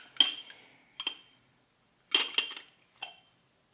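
Porcelain mug and its lid knocking together as they are handled: about five sharp, ringing clinks, the loudest about half a second in and another near the middle.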